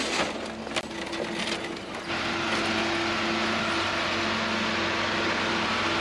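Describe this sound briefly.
Farm machinery running steadily under an engine's steady hum.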